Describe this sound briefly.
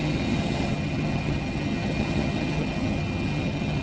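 Bone Shaker jet semi truck's jet engine running.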